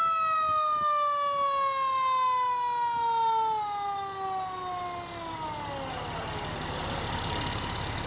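Fire engine siren at its peak, then sliding slowly down in pitch and fading out over about seven seconds, with the rumble of passing fire trucks underneath.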